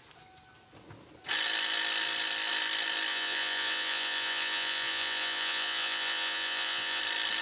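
The 1998 Lincoln Mark VIII's air-ride suspension compressor, a new Dorman assembly, switches on suddenly about one and a half seconds in and runs steadily with an electric-motor whine. It now runs on the relay from the old compressor, showing that the relay supplied with the new unit was the fault.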